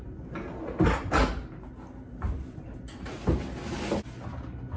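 A kitchen drawer being pulled open, with several sharp knocks and clunks, then an oven door being pulled open with a short rush of noise that cuts off suddenly.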